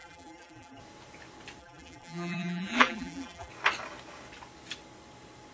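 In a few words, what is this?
eating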